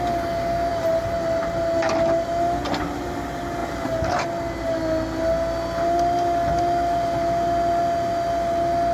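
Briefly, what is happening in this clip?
JCB 3DX backhoe loader's diesel engine running under load with a steady whine that wavers slightly in pitch, as it digs and loads earth. Several sharp clanks and knocks from the bucket and the soil come through it.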